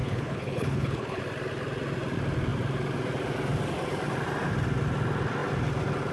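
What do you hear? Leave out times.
Motorbike engine running steadily at low road speed, with wind and road noise on the microphone.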